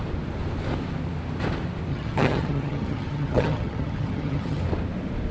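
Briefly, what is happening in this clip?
Outboard engines of a sport-fishing boat running at speed through choppy inlet water, a steady low drone under a wash of spray and surf.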